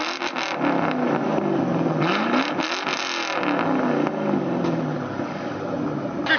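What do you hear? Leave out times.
Car engines revving and driving past across a parking lot, their pitch repeatedly rising and falling.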